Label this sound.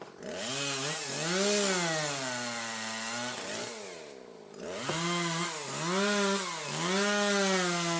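chainsaw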